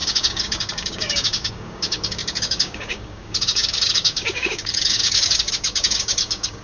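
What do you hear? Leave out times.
Domestic cat chattering at birds through a window: stretches of rapid, hissy chatter broken by short gaps, with a few brief chirping meows.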